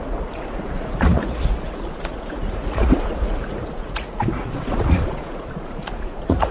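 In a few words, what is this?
kayak paddling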